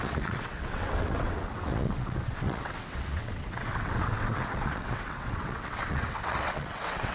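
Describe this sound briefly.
Skis hissing and scraping over packed snow in a run of turns, the sound swelling and fading with each turn, with wind buffeting the microphone, strongest in the first part.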